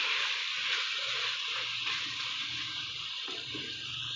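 Bitter gourd (karela) curry sizzling in a kadai over the heat, with a steady hiss, while a wooden spatula stirs it.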